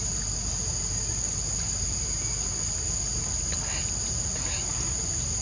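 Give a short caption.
A steady, high-pitched insect chorus holding two even tones.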